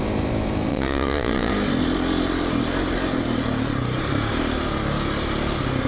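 Single-cylinder four-stroke dirt-bike engine running under way: a Yamaha WR400F on the road, then, after a cut about 0.8 s in, a KTM 450 EXC on a dirt track with its engine note rising and falling with the throttle.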